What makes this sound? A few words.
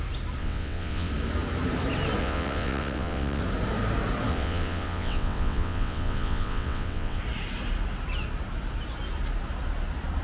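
traffic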